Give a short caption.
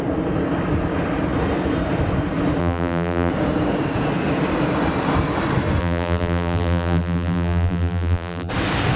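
Boeing 747-8 Freighter's four General Electric GEnx turbofans on landing, a steady jet rumble with a faint whine that slowly falls in pitch.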